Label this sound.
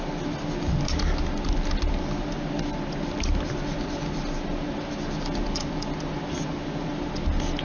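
computer input devices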